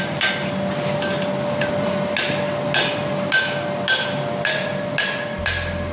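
Hand hammer striking a hot chain link on an anvil during hand chainmaking: sharp ringing blows nearly two a second, with a pause of a second or two after the first few.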